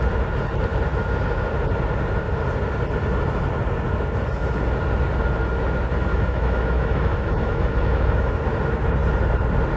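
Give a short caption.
Steady low diesel rumble of a harbour tug's engine working.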